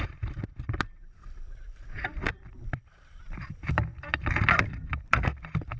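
Irregular knocks, bumps and rustling over a low rumble, the handling noise of a body-mounted GoPro being jostled, with some wind on the microphone.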